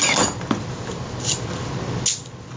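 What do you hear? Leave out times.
Kodak Retina IIa's Synchro-Compur leaf shutter being handled and worked: a string of small, sharp metal clicks.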